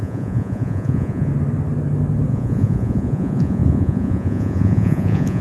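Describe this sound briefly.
A steady low rumble.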